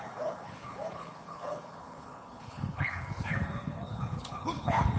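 Dog yips and barks, several short ones in the first two seconds and more near the end, over a low rumble that starts about three seconds in.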